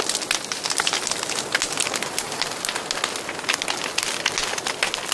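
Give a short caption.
Wood campfire crackling and popping.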